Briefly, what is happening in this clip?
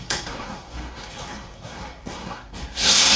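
Sheer curtains drawn open along their rail.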